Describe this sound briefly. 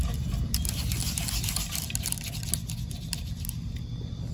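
Hands rolling and rubbing soft rice-flour dough between the palms over a floured steel plate: a faint rubbing rustle with light scattered clicks, over a low steady rumble.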